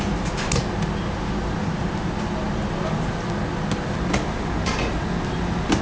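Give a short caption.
Steady low hum of bakery machinery, with scattered short taps and pats from dough being handled and set down on a floured wooden bench.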